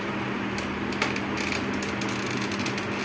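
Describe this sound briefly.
A steady fan or air-conditioner hum fills the room.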